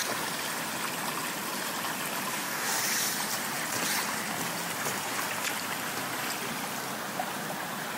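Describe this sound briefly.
Creek water running steadily, with a few faint clicks scattered through it.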